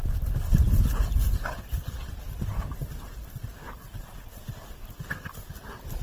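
Exmoor pony cantering on turf: dull, irregular hoofbeats, loudest in the first couple of seconds.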